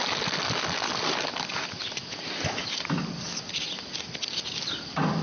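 Rustling with light clicks and taps from hands working around a wire cage trap while laying marshmallow bait. The noise is busiest for the first second and a half, then thins to scattered rustles, with one sharper sound near the end.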